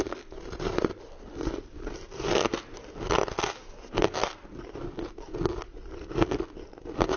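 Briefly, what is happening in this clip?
Crushed ice being bitten and chewed close to the microphone, a rapid run of crunches throughout.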